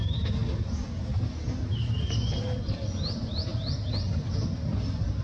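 Birds chirping: a short held note about two seconds in, then four quick rising chirps in a row, over a low steady background rumble.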